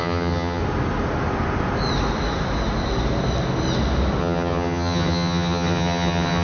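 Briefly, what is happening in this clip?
Steady low background rumble with no speech.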